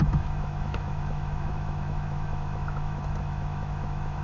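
A couple of light computer keyboard keystrokes in the first second, then a faint low steady hum.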